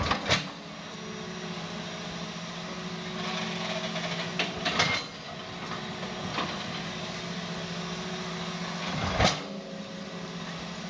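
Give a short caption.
Hitachi hydraulic crawler excavator's diesel engine running steadily under digging work.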